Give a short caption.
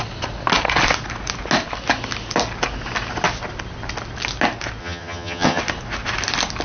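Plastic bubble mailer crinkling and a small cardboard product box being handled.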